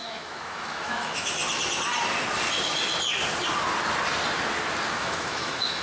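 Small birds chirping in quick high trills about one and a half seconds in, with a short call soon after, over steady background noise.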